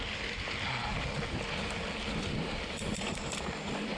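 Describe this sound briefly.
Wind buffeting the microphone of a moving mountain bike on a dirt road, a low rumbling noise.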